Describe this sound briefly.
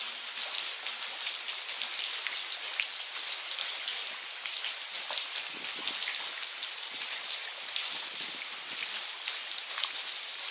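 Heavy rain falling steadily on flooded ground, paving and trees: a dense, even hiss sprinkled with many close drop splashes.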